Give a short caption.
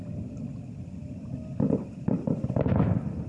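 Aerial firework shells bursting about a kilometre away: a string of about twenty booms at uneven spacing, some in quick pairs and clusters, each trailing off into a low rumble.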